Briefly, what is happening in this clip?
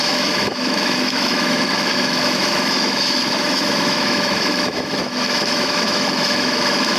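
Motorboat engine running steadily while towing, with water rushing past and wind on the microphone.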